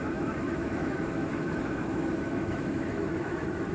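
Steady low rumbling background noise at a street food stall, with a sharp click at the very start.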